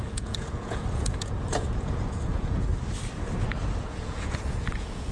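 Wind rumbling on the camera microphone as an XC hardtail mountain bike rolls along, with scattered sharp clicks and rattles from the bike.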